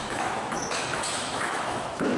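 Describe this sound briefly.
Table tennis ball clicking off rackets and the table in a serve and rally, a run of short sharp ticks.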